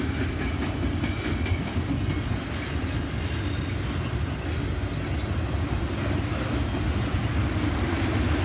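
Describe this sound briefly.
Double-stack intermodal container well cars of a freight train rolling past, a steady low rumble of steel wheels on rail.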